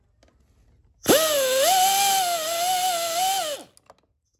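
A 3/8-inch pneumatic air gun running once for about two and a half seconds on a socket extension, backing out a master-cylinder-to-booster bolt. It spins up sharply about a second in, its whine wavers while it runs, and it winds down in pitch before stopping.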